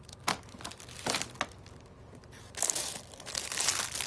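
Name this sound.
plastic bag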